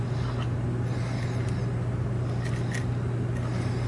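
A steady low hum with hiss, and over it a few faint light clicks from a lock pick working the pins of a pin-tumbler lock cylinder.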